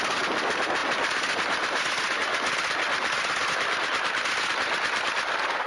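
Rapid automatic gunfire fired from a police helicopter, the shots coming thick and fast over the steady noise of the helicopter, with a brief lull about five and a half seconds in.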